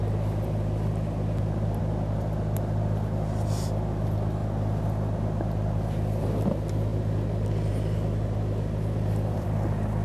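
Steady low hum of background machinery, with a few faint clicks and scrapes as gloved hands seat the fuel pump module and its rubber seal in the fuel tank opening.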